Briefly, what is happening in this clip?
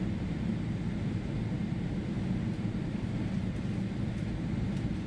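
Steady low rumble of airliner jet engines as big jets taxi and roll along the runway.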